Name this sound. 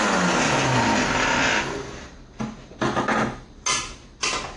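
blender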